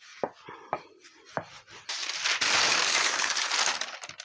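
A few light knocks on a wooden pastry board, then a sheet of parchment baking paper rustling and crinkling for about two seconds as it is handled, louder than the knocks.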